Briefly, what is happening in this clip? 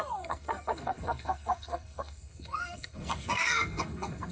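Chickens clucking rapidly as a hen is caught and held.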